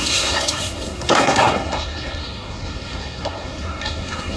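Water streaming and dripping off a plastic toy truck held over a plastic basin of water, then a loud splash about one and a half seconds in, followed by lighter sloshing as small hands move in the water.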